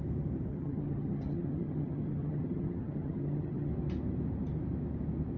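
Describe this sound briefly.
Steady jet airliner cabin noise in flight: the low drone of engines and airflow heard from a window seat.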